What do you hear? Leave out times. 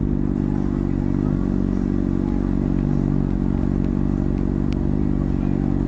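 Honda CBR600RR's inline-four through an aftermarket MGP exhaust, running at low, steady revs while the bike rolls slowly in traffic.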